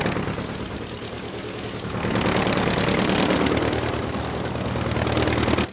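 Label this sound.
motor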